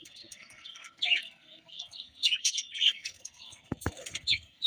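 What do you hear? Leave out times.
Budgerigars chirping in an aviary colony: short, high chirps scattered throughout.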